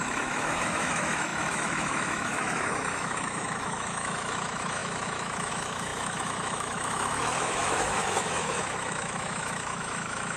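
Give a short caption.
A 35-year-old Benassi motor hoe's Minarelli engine running steadily as the tiller hoes soil among bean plants.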